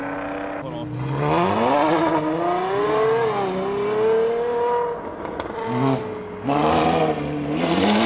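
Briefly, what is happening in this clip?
V12 supercars, among them a Lamborghini Aventador and a Ferrari 599, accelerating hard away one after another, each engine revving up through the gears with the pitch climbing and dropping back at every upshift.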